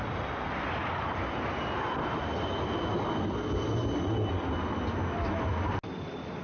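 Low-floor electric tram rolling into a stop alongside the platform: a steady rumble of wheels on rail, with a faint thin high-pitched squeal midway. The sound cuts off suddenly about six seconds in and gives way to a different steady rumble.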